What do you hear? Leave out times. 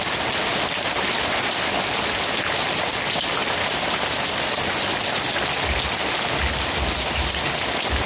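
Steady rain falling on leafy cassava and banana plants and wet earth, an even hiss dotted with many small drop ticks.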